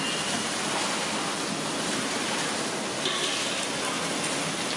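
Steady sizzling hiss from onions, green chillies and dried red chillies frying in hot oil in a large kadai over a gas burner, as salt is sprinkled in.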